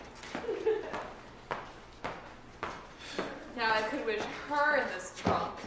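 A handful of separate knocks on a hard surface, irregularly spaced, then a person's voice from about three and a half seconds in.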